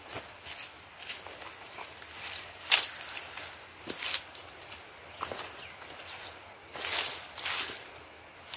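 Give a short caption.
Footsteps on dry dirt and leaf litter close by.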